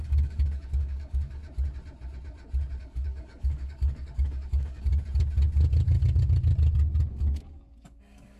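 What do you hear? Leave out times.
Old Renault 5 Campus four-cylinder petrol engine being started after standing.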